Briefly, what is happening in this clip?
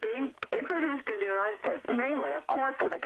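Speech only: a voice talking continuously over a narrow, telephone-quality line, as on a radio call-in broadcast.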